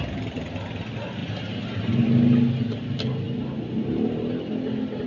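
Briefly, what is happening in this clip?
Motor vehicle engine running nearby.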